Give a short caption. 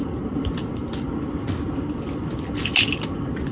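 Small dog being hand-fed treats, with light chewing and crunching and small clicks and rustles of snack packaging, over a steady low hum.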